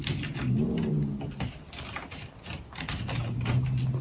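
Cat's claws raking a sisal scratching post: a rapid, irregular run of faint dry scratches and ticks. A short, low vocal sound rises and falls about a second in.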